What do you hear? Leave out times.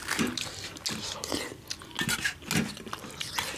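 Two people chewing bhature and curry close to the microphone, with irregular spoon clinks and scrapes against steel bowls and plates.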